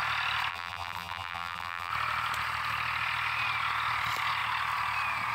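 Steady outdoor background: a continuous high hiss over a low, even hum like a distant idling engine, with a few faint short falling chirps and a faint click about four seconds in.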